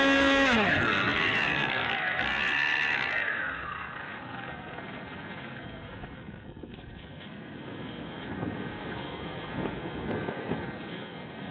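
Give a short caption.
An RC model plane's motor and propeller heard from on board, the pitch rising and falling with the throttle.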